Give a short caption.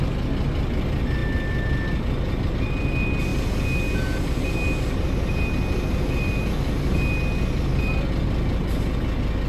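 Scania K310UD double-decker bus running steadily in Drive, its DC9 five-cylinder diesel engine and ZF automatic gearbox heard onboard.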